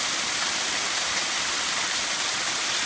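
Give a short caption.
Waterfall cascading down over rocks.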